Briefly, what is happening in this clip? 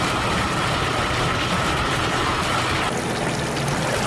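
Motorboat engine running steadily at speed, under the rush of wind and water spray from the hull cutting through the river.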